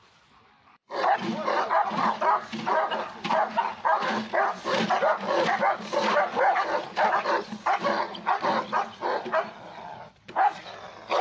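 German Shepherd dogs barking hard and fast, agitated as they strain on their leashes toward a helper with a bite pad in protection training. The barking starts abruptly about a second in, runs almost without a break, and breaks into separate barks near the end.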